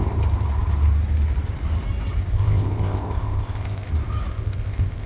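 Wind buffeting the microphone, a low, uneven rumble.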